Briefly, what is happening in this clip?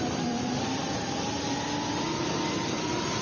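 Onboard audio of an FPV quadcopter's brushless motors and propellers whining over a steady rush of prop wash.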